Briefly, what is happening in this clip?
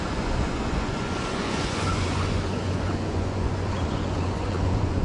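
Surf breaking and washing up a beach, with wind buffeting the microphone and a steady low rumble.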